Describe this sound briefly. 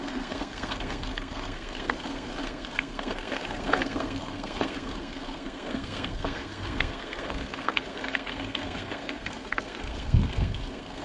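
Mountain bike being ridden on a trail.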